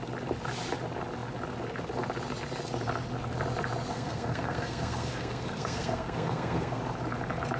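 A large pot of water with mini potatoes at a rolling boil, with steady bubbling and many small pops.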